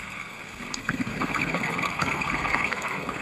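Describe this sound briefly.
Scuba regulator breathing underwater.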